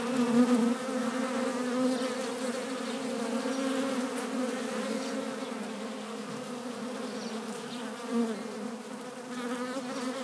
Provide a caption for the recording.
A swarm of wasps recorded in my backyard with a Sony PCM D100.
Insect, Fly, Swarm, Wasp, Bee, Buzz